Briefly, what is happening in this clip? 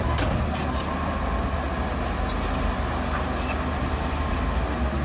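Heavy diesel earthmoving machinery running steadily under load.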